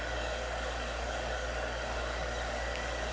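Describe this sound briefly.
Handheld hair dryer running steadily, a constant rush of air with a faint high whine, used to warm vinyl wrap so it stretches over the fender.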